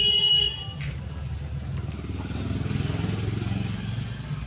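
A vehicle horn sounds once for about a second, then a motor vehicle's engine swells and fades as it passes.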